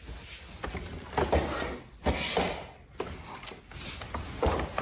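A robot vacuum being handled: scattered soft clicks, knocks and rubbing, a little louder about one and a half, two and a half and four and a half seconds in.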